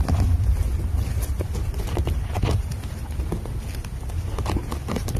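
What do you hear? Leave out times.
A cluster of red-stemmed boletes being pulled out of moss and forest floor by hand: scattered rustling, small snaps and crackles.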